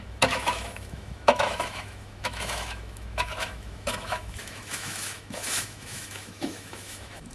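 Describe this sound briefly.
Glowing wood embers raked across the floor of a brick wood-fired oven with a long wooden stick.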